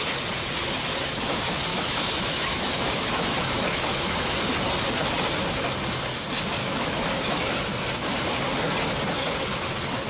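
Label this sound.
freight train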